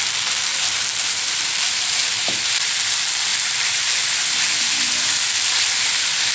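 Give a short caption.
Minced beef frying with onions and peppers in an oiled frying pan: a steady sizzle, with the mince being stirred and turned by a wooden spatula.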